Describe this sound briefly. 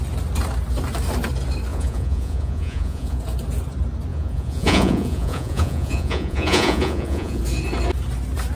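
Foil balloons rustling and crinkling in short bursts as they are pulled and handled by their ribbons, over a steady low hum.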